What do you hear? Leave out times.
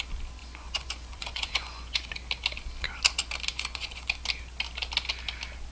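Computer keyboard being typed on: faint, quick, irregular key clicks in short runs with brief pauses.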